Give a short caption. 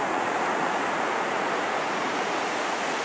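Ocean surf breaking on a sandy beach: a steady, even wash of waves.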